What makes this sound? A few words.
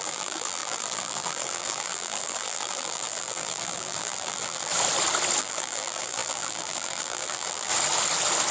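river water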